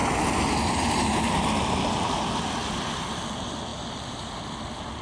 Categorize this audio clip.
Sound effects > Vehicles